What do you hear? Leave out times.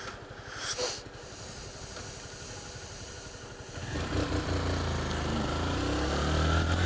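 Honda CG 150 Fan single-cylinder motorcycle idling quietly.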